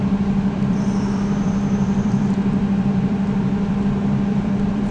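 Steady low mechanical or electrical hum, with a faint high whine from about a second in until about two and a half seconds.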